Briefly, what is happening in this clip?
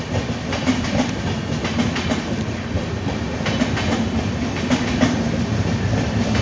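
Indian Railways passenger coaches rolling past: a steady rumble of steel wheels on rail, with a continual clickety-clack of wheels striking the rail joints.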